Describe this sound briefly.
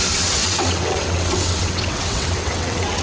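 Potato tikkis deep-frying in hot oil in a pan: a steady sizzle, with a few light clicks of a metal slotted spoon against the pan and a low hum underneath.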